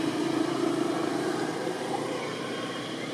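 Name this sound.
traffic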